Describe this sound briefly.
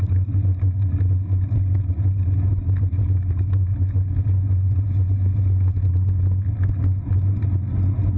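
Steady low rumble of wind and road vibration picked up by a seat-post-mounted GoPro Hero 2 camera as the bicycle rolls along a paved path.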